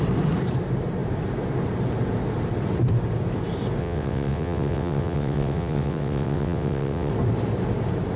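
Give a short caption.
Steady low rumble of a vehicle driving at speed, heard from inside the cabin.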